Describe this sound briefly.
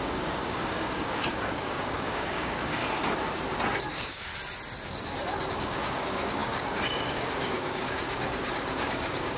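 Train hauled by a class 03 diesel shunter rolling slowly, a steady rumble and rattle with a few sharp clicks from the wheels on the track.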